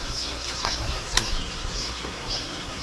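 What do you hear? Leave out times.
Outdoor pond-side ambience.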